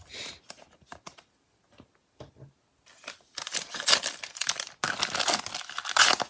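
Foil wrapper of a Mosaic baseball card pack being torn open and crinkled by hand. A few faint clicks come first, and the tearing and crinkling starts about halfway through and keeps going.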